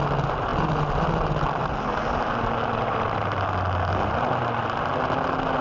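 Racing go-kart engine heard onboard at speed under a loud rush of wind noise. The engine note sinks low for a moment a little before three and a half seconds in as the kart slows for a corner, then climbs again as it accelerates out.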